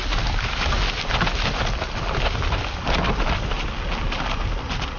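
Wind buffeting the microphone over the rattle of a mountain bike on rough trail: a steady, loud rumble full of small knocks and clatter.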